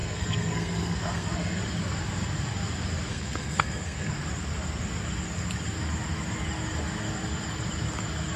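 Evening outdoor ambience: a steady low rumble of distant road traffic under a faint hiss, with a thin high insect-like tone, a few faint brief chirps, and one sharp click about three and a half seconds in.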